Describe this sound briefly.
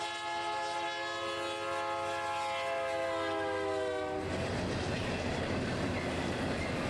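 BNSF GE locomotive's air horn sounding one long blast.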